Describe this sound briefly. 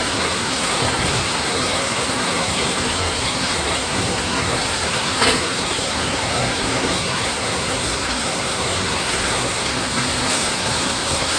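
Catfish nuggets frying in hot oil in a deep fryer: a steady sizzle.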